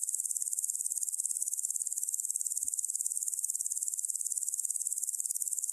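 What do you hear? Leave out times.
Locusts buzzing: a steady, dense, high-pitched insect drone that never breaks or changes.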